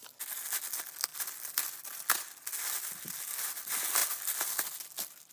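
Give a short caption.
Plastic packaging crinkling and rustling as it is handled and opened: a glossy treat bag and the plastic wrapper around a towel.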